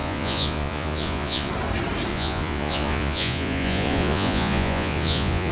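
Pedestrian crossing's audible signal chirping: short high falling chirps repeating about once a second over a low hum of street traffic.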